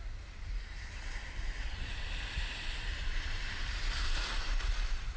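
An ocean wave breaking and washing in close by in shallow surf: a rushing swell that builds, is loudest about three and a half seconds in, then fades. Wind rumbles on the microphone underneath.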